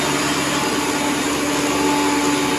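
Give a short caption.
WEN electric thickness planer starting up.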